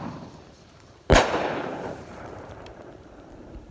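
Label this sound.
firework cake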